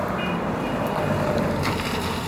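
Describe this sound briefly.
Street traffic: a vehicle passing.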